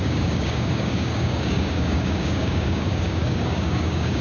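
Steady noise of a ferry under way heard from its stern: a low engine rumble mixed with the churning wake and wind buffeting the microphone.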